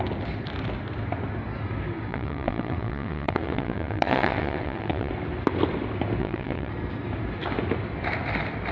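Many fireworks going off across a city at once: a steady, dense rattle of pops, with a few sharper bangs standing out in the middle.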